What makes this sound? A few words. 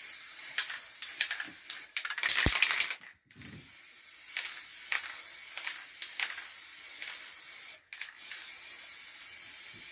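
spray can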